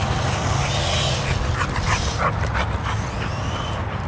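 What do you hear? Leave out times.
ARRMA Notorious RC truck's brushless motor, on a 4S LiPo, whining as it revs up and down several times while the truck is driven, over a steady low rumble.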